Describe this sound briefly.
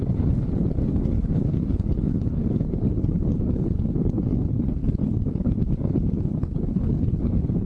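Motorcycle riding at a steady speed, heard as a continuous low rumble of wind buffeting the microphone over the running engine, with no change in pace.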